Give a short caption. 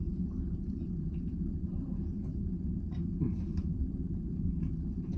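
Steady low rumble of cabin background noise, with scattered short clicks and mouth sounds from eating a fried chicken sandwich and fries.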